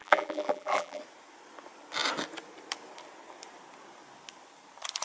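Blood glucose testing gear being handled on a tabletop: four short bursts of small plastic clicks and rattles.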